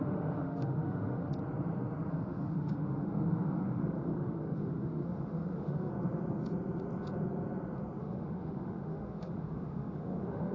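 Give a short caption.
Jet engines of a Boeing 737-700 (CFM56-7B) at climb power as the airliner climbs out overhead after take-off.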